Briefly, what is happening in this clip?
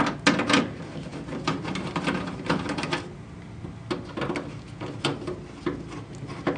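Hand screwdriver backing out the screws of a Sun Fire V480 server's metal top cover: irregular metallic clicks and scraping as the bit turns in the screw heads.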